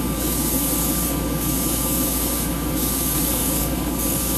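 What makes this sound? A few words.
airbrush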